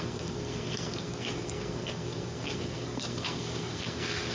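Soft chewing and crisp crunching of bossam lettuce wraps with boiled pork belly, in scattered short bites, over a faint steady hum.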